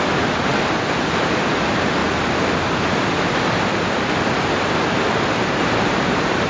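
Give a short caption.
Steady, unbroken rush of water pouring over a river dam's spillway and down the rapids below.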